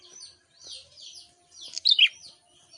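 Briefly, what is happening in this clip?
Prenjak singing in full voice ('gacor'): a fast, unbroken string of short, sharp chirps that drop in pitch.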